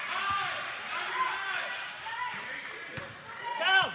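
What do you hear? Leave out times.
Basketball bouncing on a wooden gym floor during play, with voices calling and shouting over it throughout.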